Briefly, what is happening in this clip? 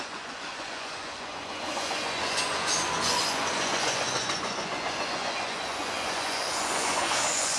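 CSX intermodal freight train of highway trailers on flatcars passing close at speed: a loud, steady rush and clatter of steel wheels on the rails, rising and falling as the cars go by.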